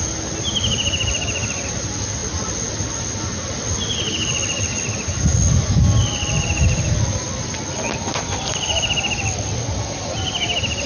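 A steady, high-pitched drone of insects such as crickets, with a short, falling, pulsed call repeating every couple of seconds. Three sharp clicks come about seven and a half seconds in, and a few low thumps about halfway.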